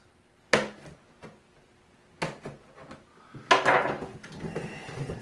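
Handling sounds from cutting open a cardboard box with a steak knife on a wooden table: a sharp knock about half a second in, another about two seconds in, then a louder scraping rustle about three and a half seconds in, with quieter rustling after it.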